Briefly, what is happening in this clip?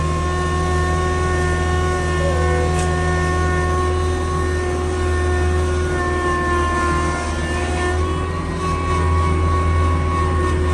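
Kubota B3350 compact tractor's diesel engine running steadily as the tractor is driven, with a low, even hum.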